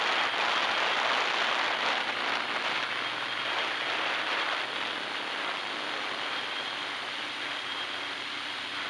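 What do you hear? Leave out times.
Hexacopter's brushless motors and propellers whirring steadily in flight, with air rushing past, heard close up from on board.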